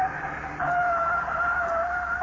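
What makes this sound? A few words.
tyre squeal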